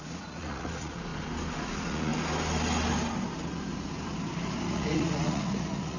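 A motor vehicle passing, its engine hum and road noise swelling to a peak about halfway through, then easing and swelling again near the end.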